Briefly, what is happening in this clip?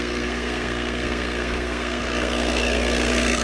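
Cuisinart espresso machine's pump running steadily with a hum, pushing hot water through the packed grounds to brew a two-cup shot.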